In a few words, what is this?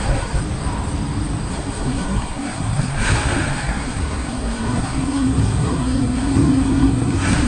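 breathing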